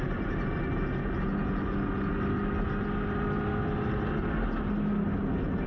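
Renault Clio Rally4's 1.3-litre turbocharged four-cylinder engine running under load at fairly steady high revs, heard from inside the cabin over road and tyre noise.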